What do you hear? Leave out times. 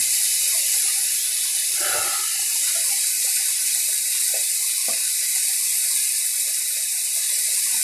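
Beef rib meat sizzling steadily on a hot iron griddle, a constant high hiss with a few faint taps now and then.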